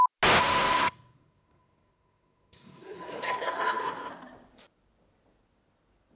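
A steady censor bleep cuts off just after the start, followed at once by a short burst of static-like hiss that stops abruptly. A couple of seconds later comes faint chuckling laughter lasting about two seconds.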